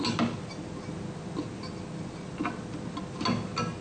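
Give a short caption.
Irregular metallic clicks and light knocks from a Grundfos Unilift KP submersible pump being handled, its steel body turned on a wooden bench and its shaft end worked by hand.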